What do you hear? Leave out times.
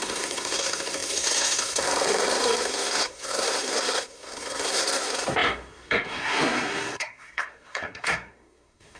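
Turning tools cutting into a blank spinning on a wood lathe: a harsh scraping as the chisel takes shavings. The cutting stops and starts several times.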